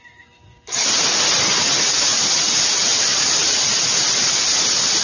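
Homemade arcjet thruster test-firing: compressed air rushes out of its nozzle in a loud, steady hiss that starts suddenly about half a second in.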